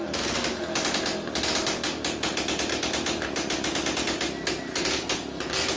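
Custom Vespa chopper scooter's engine running loud through its large open exhaust, firing as a rapid, dense rattle of sharp pops over a steady engine note.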